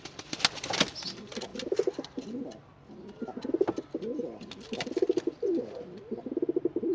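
Bukhara pigeon cooing: a run of low, rolling coos repeated from about one and a half seconds in.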